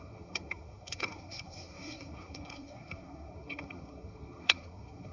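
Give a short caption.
Scattered small metal clicks and ticks of locking pliers gripping and working a Loctite-held screw on a throttle pedal position sensor.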